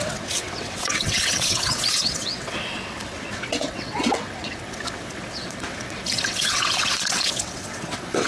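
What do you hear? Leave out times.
Chicken pieces in a wet masala stirred with a wooden spoon in a clay pot: wet squelching and scraping in irregular swishes, with a couple of sharp knocks of the spoon against the pot.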